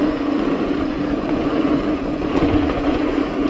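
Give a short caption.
Mountain bike rolling fast down a dirt trail: steady tyre and drivetrain noise with a steady hum, broken by a few brief knocks from bumps.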